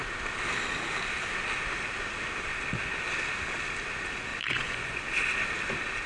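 Steady rush of whitewater from a river rapid, with a single short, sharp hit about two-thirds of the way through and a smaller one just after.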